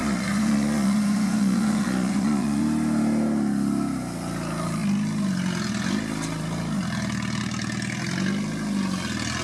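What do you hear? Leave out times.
Suzuki Samurai 4x4's engine revving up and down over and over as it climbs and drops over rough off-road ground.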